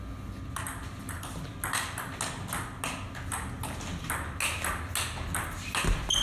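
Table tennis rally: the ball clicking off the paddles and the table in a quick, even back-and-forth, about two hits a second. About five and a half seconds in there is a heavier hit, then a brief high squeak of a shoe on the hall floor.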